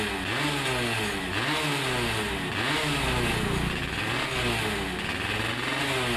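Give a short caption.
Yamaha F1ZR two-stroke moped engine on its stand, revved again and again by hand through an aftermarket exhaust, its pitch rising and falling with each blip of the throttle.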